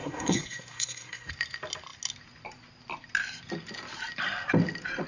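Cutlery clinking and scraping on dinner plates: scattered small taps and clicks, with a brief scrape a little past halfway.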